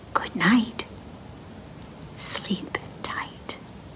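A woman whispering softly in two short phrases, the second with a hissing 'sh' sound.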